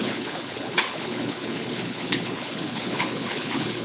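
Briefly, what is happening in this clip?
Turkey burger patties frying in a skillet, a faint steady sizzle, with a few light clicks of metal tongs against the pan as they are turned.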